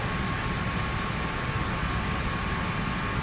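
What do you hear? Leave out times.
Cabin noise inside an Airbus A380-800 airliner: a steady rumble and hum.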